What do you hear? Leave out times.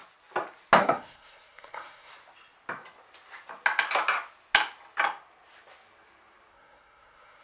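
Metal parts of a Kity 652 mortiser's sliding table being taken apart by hand: irregular clanks and knocks of steel rods and cast-metal pieces against each other and the wooden workbench, with some scraping.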